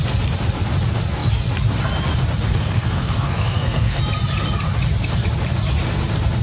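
Steady high-pitched drone of insects over a low rumble, with a few faint chirping calls about midway.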